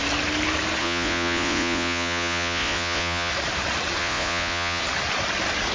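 A small woodland creek running faintly and steadily over rocks, with a faint low hum that rises and then falls over a couple of seconds near the start.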